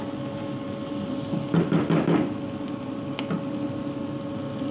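Four quick knocks about two seconds in, then one lighter knock a second later: a wooden spatula rapped on the frying pan. A steady hum runs underneath.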